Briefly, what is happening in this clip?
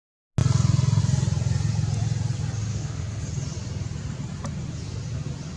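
Steady low rumble of a motor vehicle engine.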